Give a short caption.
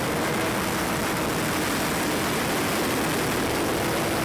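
Piaggio Typhoon scooter's two-stroke engine with a Malossi 172 cc kit, running at speed with a steady engine note.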